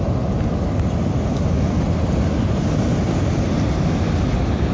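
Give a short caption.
Steady noise of ocean surf breaking, mixed with wind on the microphone.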